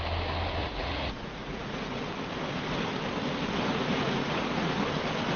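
Steady rushing water, like a river or waterfall. It comes in after a train running sound with a low hum cuts off suddenly about a second in.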